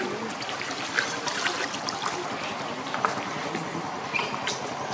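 Water splashing and sloshing as a macaque swims with her baby clinging to her back, with small irregular splashes throughout.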